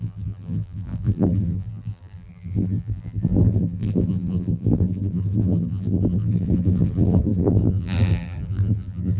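Low rumble and irregular thumps on a hand-held phone's microphone, typical of wind buffeting and handling noise.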